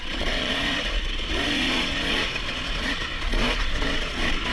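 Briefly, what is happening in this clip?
Off-road dirt bike engine revving up and down over and over as it is ridden hard over rough ground, with rattling and clatter from the bike.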